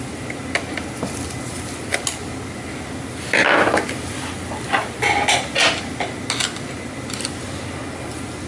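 Small metal hand tools being handled on a wooden table: scattered light clicks and taps. The loudest is a clatter about three and a half seconds in, as a small screwdriver is laid down, and a few more clicks follow about a second later.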